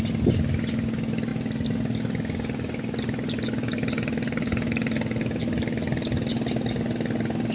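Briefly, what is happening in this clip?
A motor engine running steadily, a low, even hum that holds its pitch throughout.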